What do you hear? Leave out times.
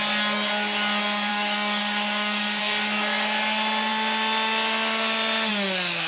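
A 240 W electric orbital sander, its rectangular pad sanding a pine board, runs at a steady pitch.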